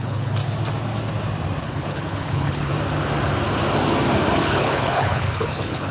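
Street traffic running steadily, a little louder around four to five seconds in.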